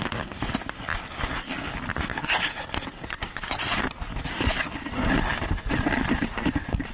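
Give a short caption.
Handling noise from a GoPro being moved about: irregular rustling, scraping and sharp knocks as the camera rubs and bumps against clothing.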